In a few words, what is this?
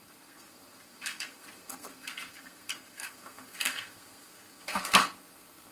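wire handling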